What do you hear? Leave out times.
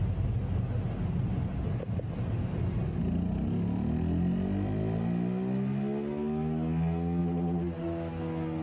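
Motorcycle engine running loudly under load on a roller dynamometer during an oil-comparison power run.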